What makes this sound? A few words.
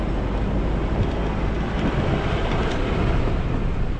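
car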